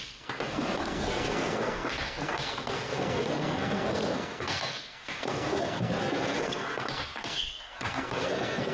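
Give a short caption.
Skateboard wheels rolling back and forth across a wooden mini ramp, swelling and fading with each pass, with frequent sharp clacks and slams of the board hitting the ramp.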